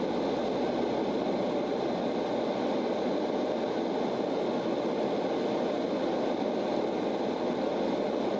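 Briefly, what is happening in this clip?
Steady cabin drone of a Lockheed L-188 Electra's four Allison 501 turboprop engines and propellers in flight, heard through the fuselage by the wing, with a steady high whine over the low hum.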